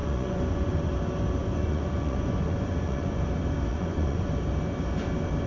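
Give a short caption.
Cabin sound of a JR West 123 series electric railcar standing still: its onboard equipment hums steadily with several held tones, and there are a couple of faint clicks.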